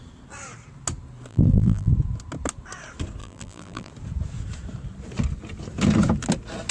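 Crows cawing in two short runs, about one and a half seconds in and again near the end, with a few sharp clicks from plastic door trim and wiring connectors being handled.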